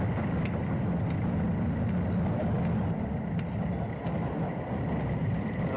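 A spoon stirring soup in a steel pot, with a few light clinks against the pot, over a loud, steady low rumble.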